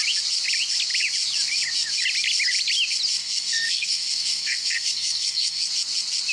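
Birds chirping, with many short, quick calls, over a steady, fast-pulsing high buzz of insects.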